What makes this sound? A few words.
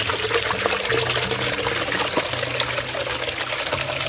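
water pouring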